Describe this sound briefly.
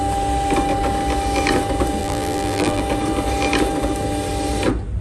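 Desktop thermal label printer printing a 100 × 150 mm shipping label.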